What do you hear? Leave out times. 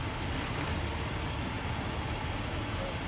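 Heavy rotator wrecker truck's diesel engine running at idle, a steady low rumble.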